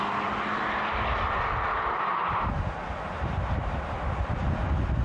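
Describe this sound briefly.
Audi Q8 TFSI e plug-in hybrid SUV driving on asphalt.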